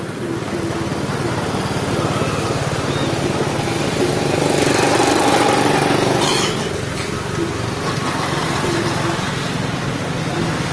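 A steady motor hum, like a motor vehicle's engine, that grows louder about halfway through and then fades back.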